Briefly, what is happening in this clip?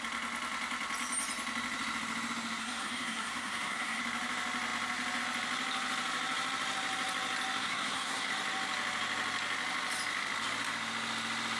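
Satoh Beaver S370 compact tractor's engine running steadily while clearing snow.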